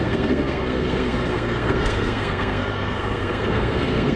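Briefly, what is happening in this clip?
Off-road motorcycle engine running under way.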